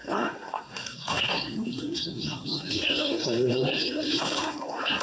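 Small birds chirping faintly in the background, a long series of short high chirps repeating about twice a second, after a brief knock at the very start.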